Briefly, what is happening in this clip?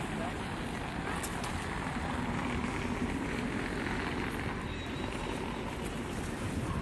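Steady low rumble of wind buffeting the microphone, with faint voices in the background.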